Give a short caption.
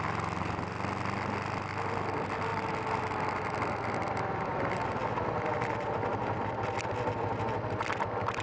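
Kawasaki 454 LTD's parallel-twin engine pulling the bike along at road speed.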